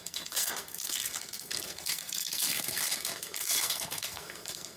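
Crinkly plastic wrapper of a baseball card pack crackling as it is torn open and the stack of cards pulled out, a dense run of irregular crinkles.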